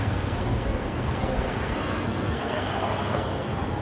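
A convoy of SUVs driving slowly past: a steady low rumble of engines and tyres.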